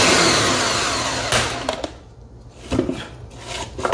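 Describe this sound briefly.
Ninja blender motor running steadily at speed, chopping kale with a little water.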